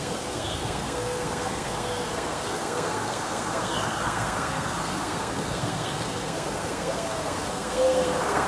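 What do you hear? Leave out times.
Gambel's quail chicks peeping.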